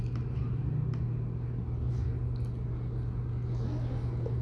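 A steady low hum with some rumble under it. A brief hiss comes just before the end.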